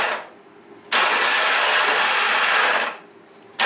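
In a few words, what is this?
starter motor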